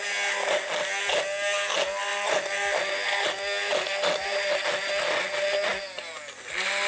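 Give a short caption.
Hand-held electric stick blender running in a tall beaker, pureeing a thick green mixture. It eases off briefly a few times as it is lifted and moved.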